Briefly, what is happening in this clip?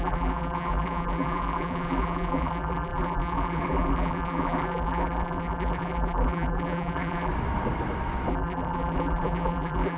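Hankyu 9000 series electric train running steadily at speed, heard from inside the car: an even wheel-on-rail and running noise.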